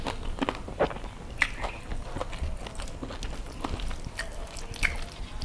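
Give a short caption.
Close-miked chewing and crunching of a mouthful of rice and crisp fried food, with wet mouth clicks at irregular intervals.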